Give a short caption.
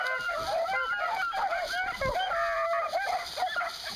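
A pack of beagles baying together on a scent line: many overlapping hound voices, short rising-and-falling bawls mixed with a few longer held notes, without a break.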